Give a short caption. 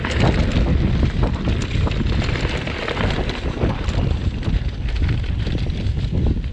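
Wind buffeting a camera microphone mounted on a mountain bike rolling fast down a dusty dirt trail, with a steady low rumble and many short clicks and knocks from the tyres and bike frame going over the rough, stony surface.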